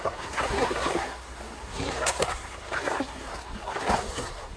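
Shallow water lapping and trickling over rock at the shore, with small irregular splashes.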